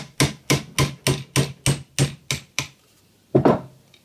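Hammer tapping a roll pin punch to drive the bolt catch roll pin out of an AR-15 lower receiver: about ten quick, even metallic taps, about three a second, then one heavier knock near the end.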